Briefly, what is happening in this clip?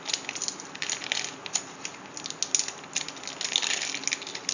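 Foil-lined plastic biscuit wrapper crinkling and crackling in many irregular sharp crackles as it is cut with scissors and peeled off a frozen ice-cream bar.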